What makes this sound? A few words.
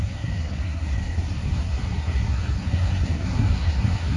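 locomotive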